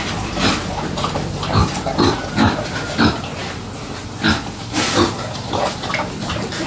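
Wild boar grunting in short, irregular grunts, a dozen or so over several seconds, with one sharper, louder one about five seconds in.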